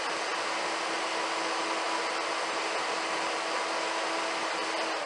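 Computer fan running steadily: an even rush of air with a constant low hum beneath it.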